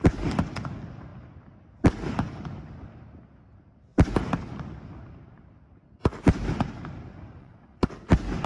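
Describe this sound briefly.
A 25-shot consumer firework cake firing its shots one after another.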